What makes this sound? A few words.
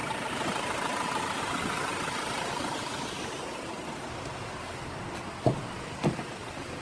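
van engine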